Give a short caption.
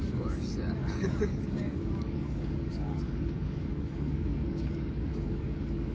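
Cabin sound of a Boeing 737-800 taxiing: the CFM56 engines and the rolling airframe make a steady low rumble.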